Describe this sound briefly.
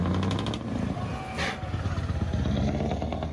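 Scania V8 truck engine running loud as the truck pulls away, its exhaust beat clear and rapid.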